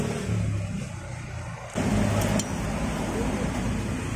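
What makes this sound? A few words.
vehicle engine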